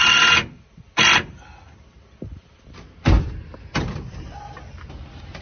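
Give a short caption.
Cordless drill driving screws into a pine 2x4 frame.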